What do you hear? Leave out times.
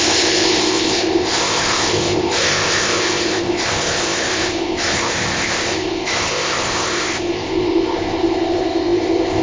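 HVLP turbine paint sprayer running with a steady whine, the spray gun hissing as paint is sprayed.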